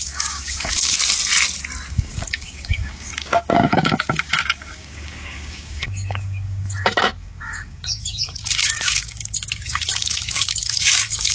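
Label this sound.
water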